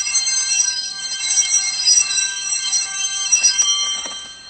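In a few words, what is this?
bell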